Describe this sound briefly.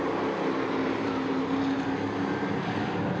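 A pack of short-track race trucks running at speed, their engines blending into a steady drone.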